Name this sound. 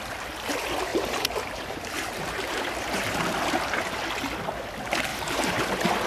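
sea waves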